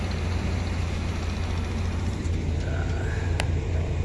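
Heavy yard machinery's engine running steadily, a loud low rumble. A short squeak comes about three seconds in, followed by one sharp click.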